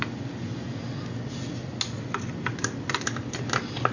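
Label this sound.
kitchen utensils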